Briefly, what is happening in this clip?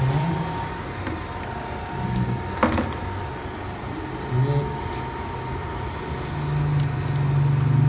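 Steady whirring of the cooling fan on a homemade solar battery charger.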